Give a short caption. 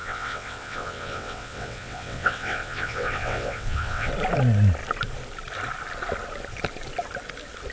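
Water sloshing and gurgling around a camera held at and below the sea surface, with splashes and knocks.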